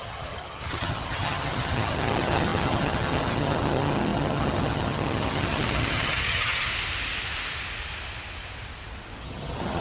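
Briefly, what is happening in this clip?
Ocean waves breaking over rock shelves and washing back, swelling and fading in three long surges.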